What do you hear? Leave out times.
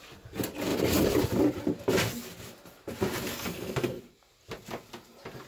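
Footsteps climbing stairs.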